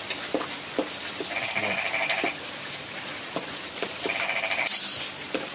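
An animal call, pitched and slightly pulsing, about a second long and repeated twice, about three seconds apart. There are scattered sharp clicks throughout and a brief hiss about five seconds in.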